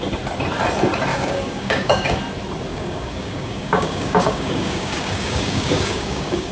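A steady hiss with two pairs of sharp clinks, the first pair about one and a half seconds in and the second about two seconds later; one clink rings briefly.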